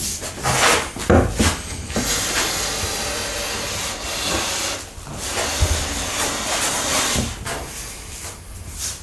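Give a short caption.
Hand plane, a Clifton No. 4½ smoothing plane, taking shavings off an oak tabletop: repeated swishing strokes of the blade along the board, with pauses between them.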